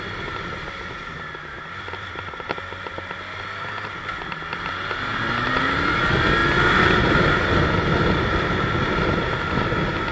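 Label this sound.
motorcycle engine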